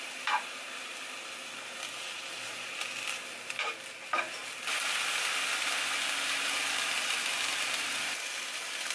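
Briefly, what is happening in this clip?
Mushroom fried rice sizzling in a frying pan.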